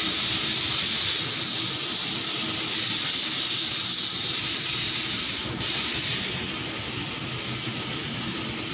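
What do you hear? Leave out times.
Steady, loud hiss with no clear pitch, strongest in the high range.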